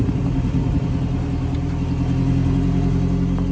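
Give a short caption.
Pickup truck engine running steadily as the truck drives slowly along a gravel dirt trail.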